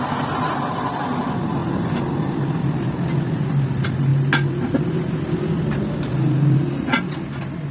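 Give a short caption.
Metal lathe running with a motorcycle wheel spinning in its chuck while the tool turns the inside of the rear brake-drum hub, machining it to take a new sleeve.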